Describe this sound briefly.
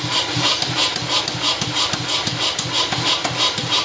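Power hammer pounding a red-hot steel cleaver blank on its anvil die in a fast, steady run of blows as the blade is forged out.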